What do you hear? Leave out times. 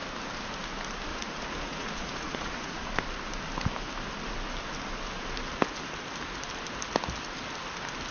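Steady rain falling, with single drops now and then striking close by as sharp ticks.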